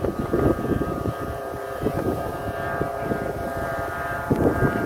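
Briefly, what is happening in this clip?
Several steady whistling tones held at fixed pitches, typical of flutes on kites humming in the wind, under gusts of wind buffeting the microphone.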